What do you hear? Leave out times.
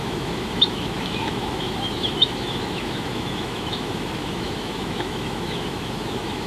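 Outdoor wildlife ambience: many short, high bird chirps scattered over a steady low background rumble.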